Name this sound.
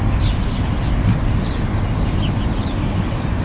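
birds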